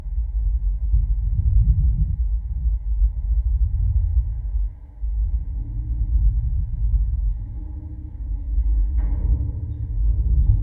Klaipėda, Lithuania, pier's metallic
contact microphones upon a metallic construction on a pier
5 May 2016, 17:35